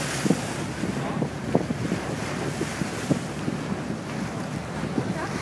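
Wind buffeting the microphone on a moving boat, over the wash of harbour water, with irregular low thumps throughout.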